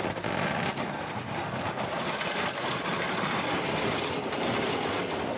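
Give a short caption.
Pickup-mounted snowplow blade scraping hard-packed snow off the pavement and pushing a pile of snow.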